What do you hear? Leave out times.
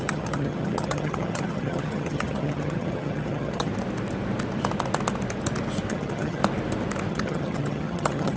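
Fast, irregular clicking of keys on a laptop keyboard as element names are typed out, over steady low room noise.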